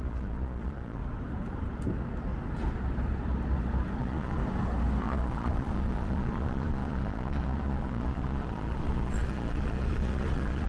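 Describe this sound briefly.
Outdoor walking ambience with a steady low rumble.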